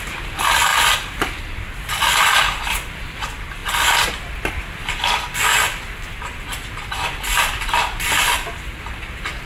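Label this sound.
chain hoist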